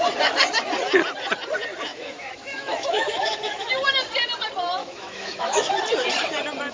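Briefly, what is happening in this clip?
People talking, several voices overlapping at times.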